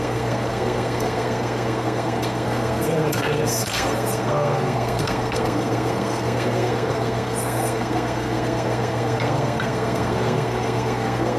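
Utensils clinking and scraping against dishes as food is served onto a plate, with a cluster of clicks about two and a half seconds in that ends in a sharp knock, over a steady low hum.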